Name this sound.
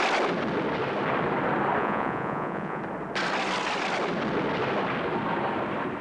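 thunder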